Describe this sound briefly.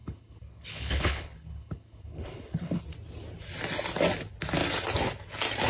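Slime being worked by hand: a dense crackling squish as a thick slime is pulled apart.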